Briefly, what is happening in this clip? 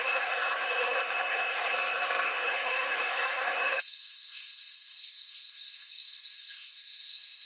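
Electric hand mixer running steadily with its beaters in a pot of liquid jelly, whipping it frothy.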